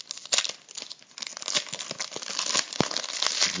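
Foil wrapper of a Panini Euro 2012 trading-card sachet being torn open and crinkled by hand, a run of many small crackles, with a sharp click about three seconds in.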